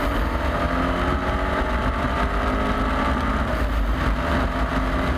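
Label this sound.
race car engine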